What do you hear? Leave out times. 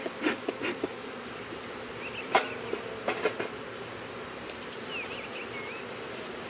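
Honeybees buzzing steadily around an opened Langstroth hive.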